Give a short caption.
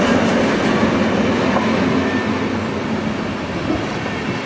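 A DB class 212 diesel-hydraulic locomotive and its train of passenger coaches running past close by: the engine running under the rumble and clatter of wheels on the rails.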